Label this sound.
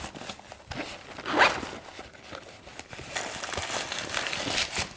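zipper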